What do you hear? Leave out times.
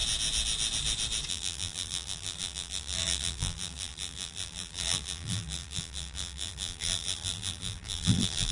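Coil tattoo machine buzzing as its speed controller dial is turned.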